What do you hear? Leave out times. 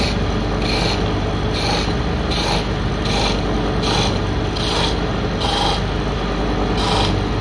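A few knocks.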